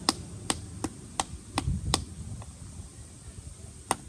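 Sharp clicking taps, about three a second for a couple of seconds, then one more near the end: a spoon stabbing repeatedly at the top of a glue bottle to break it open.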